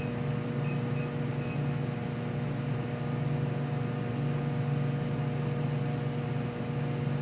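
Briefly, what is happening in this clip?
A few short high beeps from a refrigerant leak monitor's keypad as its buttons are pressed.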